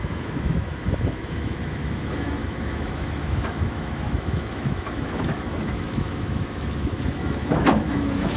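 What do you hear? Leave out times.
Tracked excavator's diesel engine running steadily under load as it digs, with the bucket scooping and dumping soil. Sharp knocks and clanks of the bucket and falling clods come at intervals.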